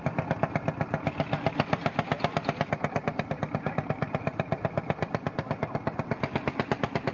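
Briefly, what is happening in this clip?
A small engine running steadily with a rapid, even beat of firing pulses, neither revving up nor slowing down.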